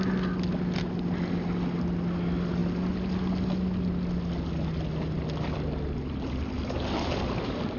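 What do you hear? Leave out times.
Motorboat engine droning steadily, its pitch slowly falling as it passes, with wind rumble on the microphone beneath.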